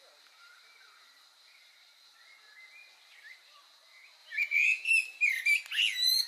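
Male common blackbird giving a quick run of loud chattering chirps, starting about four seconds in and lasting about two seconds. Faint songbird warbling sits underneath before it.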